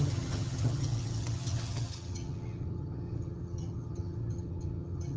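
Naan dough sizzling on a hot tawa over a steady low hum, with a few soft knocks near the start. The sizzling stops abruptly about two seconds in, leaving the hum and a few faint light clicks.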